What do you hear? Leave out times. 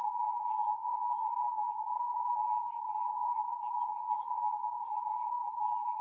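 Emergency Alert System attention signal from a television.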